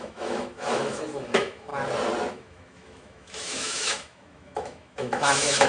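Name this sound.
drill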